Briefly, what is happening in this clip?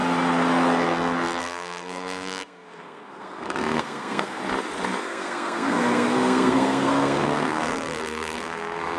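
Honda N360's small air-cooled two-cylinder engine revving up and easing off again and again as the car is driven hard around a gymkhana cone course, its pitch stepping up and down.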